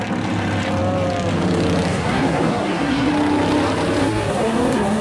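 Several pickup-truck race engines running hard on the oval, their overlapping engine notes steady and loud, each drifting up and down in pitch as the trucks go round.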